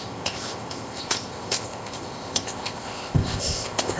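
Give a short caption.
Metal fork clinking and scraping against a plate as it twirls saucy noodles: many short, sharp clicks.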